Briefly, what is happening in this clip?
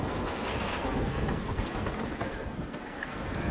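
Electric mountain bike rolling fast down a dirt and leaf-covered trail, heard from a camera mounted on the bike or rider: a rough, uneven rumble of tyres and rattling bike parts over trail bumps, with wind buffeting the microphone.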